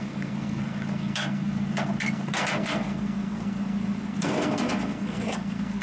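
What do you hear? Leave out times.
GAZelle van's engine idling with a steady low hum, under a series of knocks and bangs from men in gear climbing out through its open side door.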